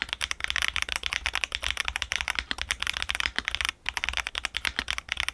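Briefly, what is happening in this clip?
Continuous fast typing on a mechanical keyboard with KTT Jacaranda linear switches (factory dry-lubed, first batch) in a Cheap60 Pro kit with PC plate, poron foam and PBT keycaps: a dense, even clatter of keystrokes.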